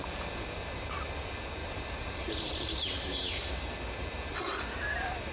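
Outdoor ambience with a steady low rumble and a few short bird chirps, most of them about two and a half to three and a half seconds in. A single sharp click comes about four and a half seconds in.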